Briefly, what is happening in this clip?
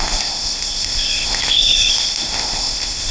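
Steady high-pitched insect chorus.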